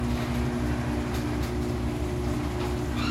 Sound effects > Other mechanisms, engines, machines
DOORElec-Samsung Galaxy Smartphone Garage, Door, Mechanical, Open Nicholas Judy TDC
A mechanical garage door opening.
Phone-recording, open, foley, door, garage